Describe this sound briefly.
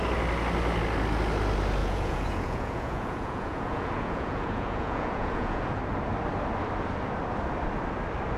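Jet engines of a British Airways Boeing 777 on final approach, a steady rumbling roar mixed with road traffic nearby.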